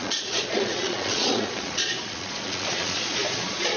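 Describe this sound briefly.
Metal ladle stirring and scraping food in a large pan of hot oil, with a steady sizzle and repeated short scrapes and clanks of the ladle against the pan.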